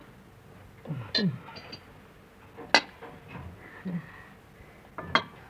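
Plates and cutlery clinking as dishes are handed and served at a dinner table: three short sharp clinks, the loudest about halfway through, with faint scuffs in between.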